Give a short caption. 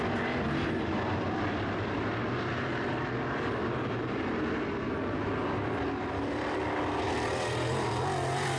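A field of WISSOTA Midwest Modified dirt-track race cars, with small-block V8 engines, running hard around the oval. Several engines overlap, their pitch rising and falling as the cars lift and get back on the throttle, over a loud, steady wash of engine noise.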